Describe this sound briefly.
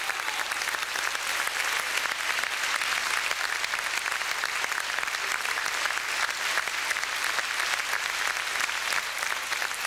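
Audience applauding: dense, steady clapping that breaks out all at once and holds at an even level.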